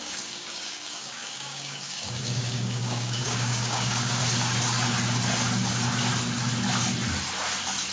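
Soapy water sloshing and swishing in a plastic basin as clothes are scrubbed by hand. A steady low hum joins from about two seconds in and stops near the end.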